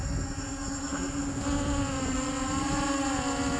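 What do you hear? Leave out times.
Realacc GX210 FPV racing quadcopter's motors and propellers running, a steady hum with wavering higher whines that grows louder as the quad comes in close.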